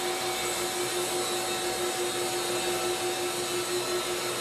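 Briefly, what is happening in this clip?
Wood-Mizer LT50 band sawmill running steadily.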